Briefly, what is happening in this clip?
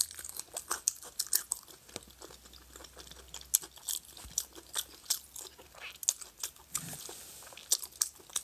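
Close-miked biting and chewing of sticky glazed pork large intestine: a steady run of irregular short mouth clicks and smacks, with a few louder smacks along the way.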